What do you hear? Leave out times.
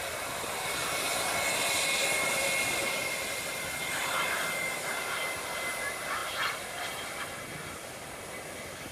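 Twin turbofan engines of a JetBlue airliner running as it taxis, a steady rushing with a thin high whine on top.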